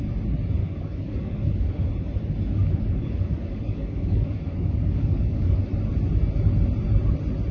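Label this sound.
ferry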